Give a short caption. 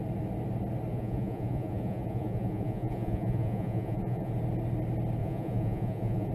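A vehicle engine idling steadily.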